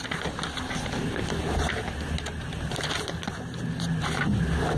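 Glossy paper catalogue pages being turned and riffled by hand: irregular light rustles and flicks of paper.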